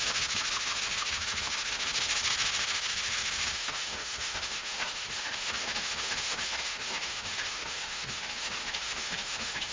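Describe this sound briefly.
Hand sanding of a newly shaped oak handle: sandpaper rubbed quickly back and forth along the wood in rapid strokes.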